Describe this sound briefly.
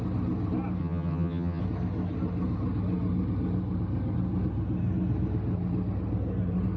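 Chevrolet Chevelle's engine idling steadily at a low, even pitch, close by, with voices in the background.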